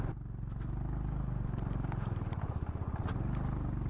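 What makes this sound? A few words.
motorcycle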